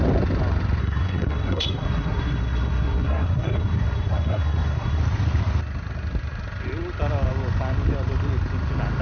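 Motorcycle engine running with a steady low drone while riding, and a single sharp click about one and a half seconds in.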